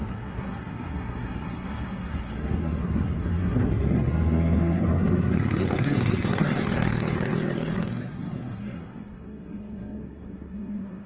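A car accelerating past, its engine note rising in pitch and getting louder, loudest about five and a half to seven and a half seconds in, then fading as it drives away.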